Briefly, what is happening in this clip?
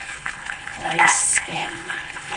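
Liquid boiling hard in a pot: a steady bubbling crackle of popping bubbles.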